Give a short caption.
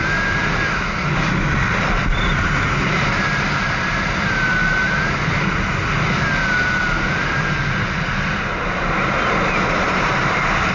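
Airflow buffeting the camera's microphone during a parachute descent under an open canopy.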